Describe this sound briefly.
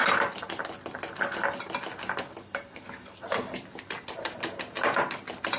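Fork whisking a thick egg-and-flour batter in a glass bowl.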